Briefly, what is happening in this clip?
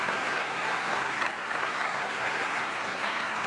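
The last chord of a string orchestra dies away in the hall.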